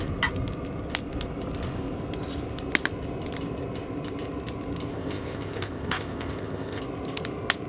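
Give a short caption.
Campfire crackling.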